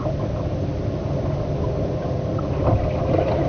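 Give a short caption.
Steady low rumble aboard a small motorboat on open water.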